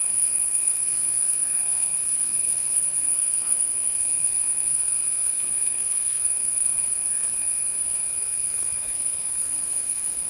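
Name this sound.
insects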